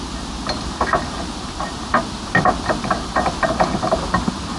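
Hand tools clicking and clinking on the metal exhaust as it is unbolted for removal: about a dozen short, irregular metallic ticks, most of them bunched together from a little past halfway.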